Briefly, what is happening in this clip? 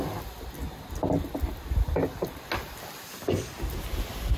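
Tulip tea glasses set down on glass saucers and cutlery knocking on plates: a string of sharp clinks and taps.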